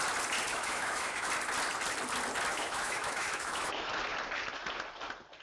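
An audience applauding steadily, then fading out and stopping near the end.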